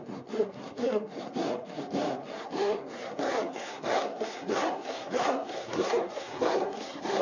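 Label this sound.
handsaw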